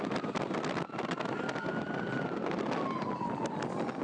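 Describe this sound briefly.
Vehicle siren sounding a slow wail.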